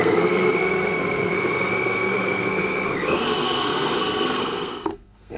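Small electric food processor switched on and blitzing ingredients into a sticky paste: its motor whines up at once and runs steadily, dips briefly in pitch about three seconds in, then settles a little higher, and winds down and stops about five seconds in.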